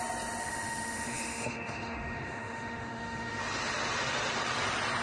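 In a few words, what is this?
factory machinery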